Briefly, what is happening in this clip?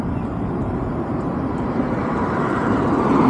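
A motor vehicle's engine running close by.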